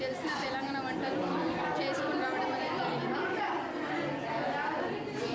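Speech: a woman talking, with the chatter of many other voices behind her.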